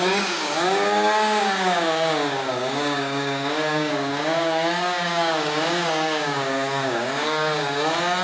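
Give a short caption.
Two-stroke chainsaw at high revs cutting into a palm trunk, its engine note dipping and rising as the chain loads up and clears.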